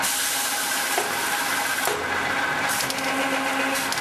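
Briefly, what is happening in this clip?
WJQ-D paper tube recutter running.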